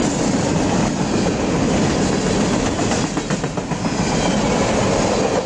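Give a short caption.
Freight train cars rolling past close by: a steady rumble of wheels on rail with continual clicking as the wheels pass over the track.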